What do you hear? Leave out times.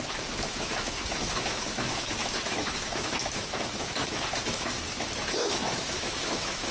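Steady rain pattering on wet concrete and puddles, with many fine drop ticks.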